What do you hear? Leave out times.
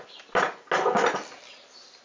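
Metal clinking and clattering as the cast-iron body of a tractor hydraulic control valve and steel wrenches are handled and set down on a wooden table: irregular knocks and clinks.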